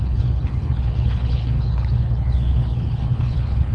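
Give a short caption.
Kayak being paddled on calm water: paddle blades dipping and water dripping off them, over a steady low rumble.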